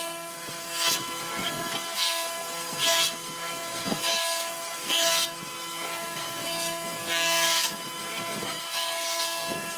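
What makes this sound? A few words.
jointer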